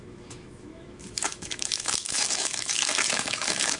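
Foil wrapper of a 2021 Topps Stadium Club baseball card pack crinkling and tearing as the pack is ripped open. It starts about a second in, goes on as a dense crackle, and stops just before the end.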